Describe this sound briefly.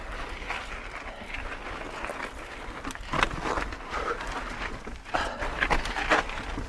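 Mountain bike crawling over boulders on a rocky technical climb: tyres scuffing and grinding on rock.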